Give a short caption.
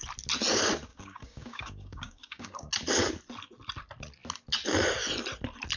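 A series of loud, wet slurps as instant jjamppong ramen noodles are sucked up from chopsticks, about six in all, with chewing between them.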